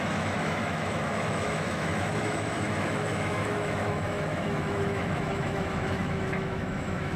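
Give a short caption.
John Deere 9RX-series four-track tractor's diesel engine running steadily under load as it pulls a Kinze 1205 grain cart.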